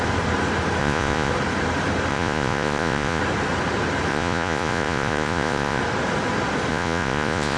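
Steady car noise heard from inside the cabin: an even engine and road hum that stays unchanged throughout.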